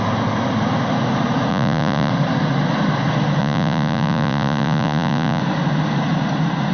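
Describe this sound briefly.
Tractor-mounted airblast orchard sprayer running and spraying: its axial fan blasting air and mist while the tractor engine drives it, a loud steady roar over a strong low hum.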